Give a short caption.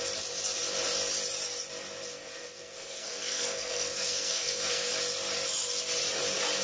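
Starq W3A electric pressure washer running under load.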